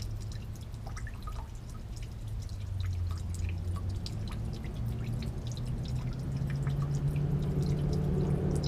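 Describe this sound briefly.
Old gasoline leaking from a broken valve on an old generator, dripping steadily into a drain pan of collected fuel.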